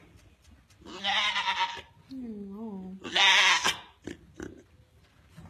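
African Pygmy goat doe bleating: two loud bleats with a quieter, wavering bleat between them. She is in early labour, restless with the discomfort of the coming kidding.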